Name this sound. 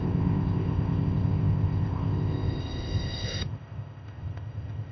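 engine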